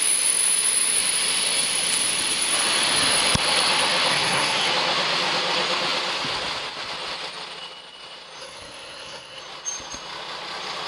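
ČD class 810 diesel railbus running past at close range, its engine and wheels on the rails making a steady loud rumble that eases off about seven seconds in and picks up again near the end.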